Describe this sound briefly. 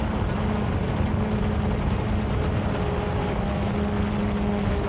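Quadcopter drone's propellers buzzing in flight.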